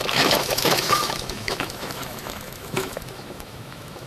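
Mountain bike dropping down a rocky step: tyres, frame and chain clattering and banging on the rock in a quick burst of knocks in the first second, then a couple of single knocks.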